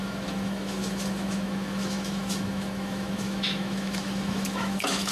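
A steady low hum, then near the end a quick run of sharp clicks from fingers snapping.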